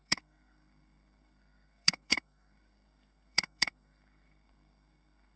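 Computer mouse button double-clicked three times, each double-click two sharp clicks about a quarter second apart, with the double-clicks spaced a second and a half to two seconds apart: selecting a word in a code editor.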